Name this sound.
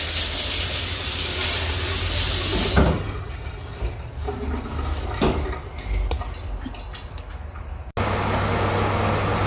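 tap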